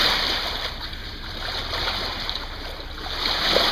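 Water rushing along the hull of a moving boat over a steady low rumble, with wind on the microphone. A single short tap sounds near the end.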